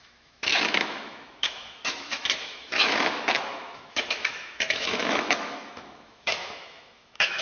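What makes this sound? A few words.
duct tape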